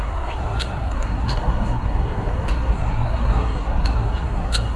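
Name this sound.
fowl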